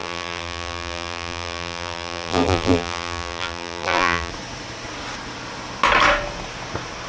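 Stainless steel steamer tiers and lid clanking and scraping against the pot rim as they are stacked onto a pot of boiling water: three short bouts of metal clatter about two seconds apart, over the steady hiss of the rolling boil.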